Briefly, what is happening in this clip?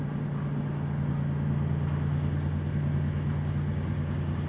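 Heavy diesel engine running steadily as the dump truck raises its tipper body, heard through window glass.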